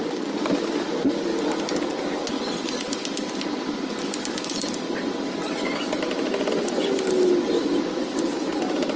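Paintbrush strokes laying shellac-based primer onto MDF, soft and faint, with scattered light clicks of the brush against the primer tin and one sharper knock about a second in.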